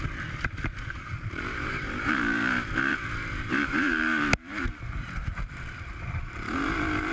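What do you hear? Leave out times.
Dirt bike engine running as the bike is ridden along a trail, the pitch rising and falling as the rider revs and shifts.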